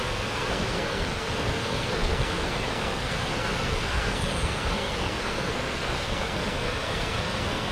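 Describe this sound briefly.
Waterfall pouring with a steady, loud rush.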